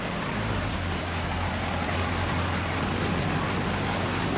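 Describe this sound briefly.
Road traffic by the roadside: a vehicle engine's low hum.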